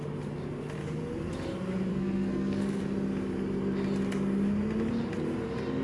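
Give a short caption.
A bus's engine and drivetrain heard from inside the moving bus: a steady run with pitched tones that glide up and down as it speeds up and slows.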